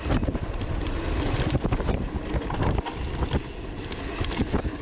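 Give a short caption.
Mountain bike riding fast down a dirt trail: wind buffeting the camera microphone along with tyres and frame rumbling and rattling over the ground.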